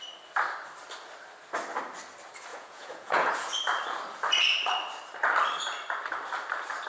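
Celluloid table tennis ball clicking sharply off the paddles and the table in an irregular series of hits, some with a short high ping, echoing in a gym hall.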